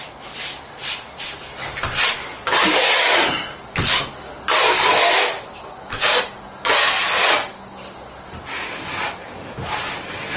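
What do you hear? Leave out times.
Hand sanding float rubbed back and forth over a dried plaster patch on a ceiling: the final sanding of the filled and feathered joint compound.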